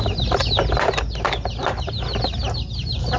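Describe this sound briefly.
A plastic toy excavator bucket knocking and scraping against a toy dump truck's plastic bed as dirt is scooped and dropped in, heard as clusters of sharp clicks and knocks.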